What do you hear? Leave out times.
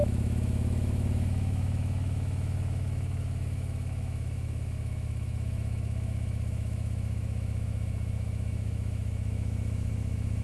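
Touring motorcycle engine running under way.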